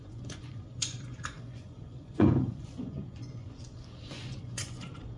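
Kitchen clatter on a counter: a few light clicks and clinks, with one solid knock about two and a half seconds in.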